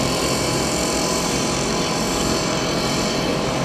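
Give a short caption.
Backpack leaf blower running steadily at full throttle: a steady engine drone under the rush of the air blast, blowing dust and loose debris out of potholes to clean them before patching.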